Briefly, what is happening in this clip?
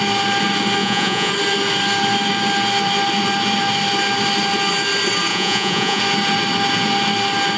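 CNC wood router spindle running at high speed with a constant whine while its fine engraving bit carves a wooden relief.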